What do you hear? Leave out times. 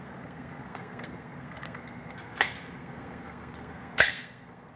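Glock G25 pistol (.380 ACP) firing three shots.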